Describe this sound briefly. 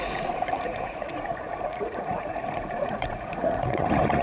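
Scuba diver breathing through a regulator underwater.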